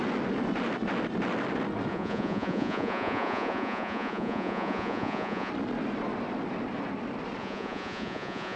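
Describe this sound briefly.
Propeller aircraft engines droning over dense battle noise.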